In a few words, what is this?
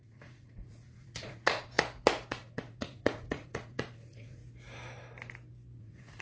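concealer pen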